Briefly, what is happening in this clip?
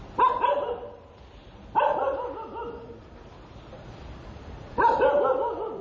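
Dog barking.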